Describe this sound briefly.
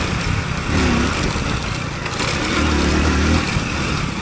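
Motorcycle engine running as the bike is ridden.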